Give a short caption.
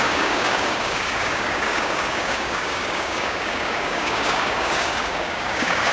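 Waves washing along the shore.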